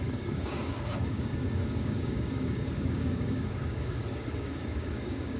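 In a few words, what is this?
furnace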